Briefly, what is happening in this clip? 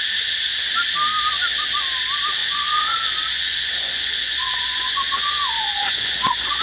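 Forest ambience: a steady high chorus of insects, with birds calling in short wavering whistles on and off.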